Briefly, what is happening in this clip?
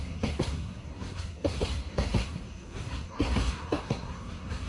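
An EH500 electric locomotive and its train of container wagons passing close by: a fast, irregular stream of wheel clicks over the rail joints, with now and then a high squeal from the wheels.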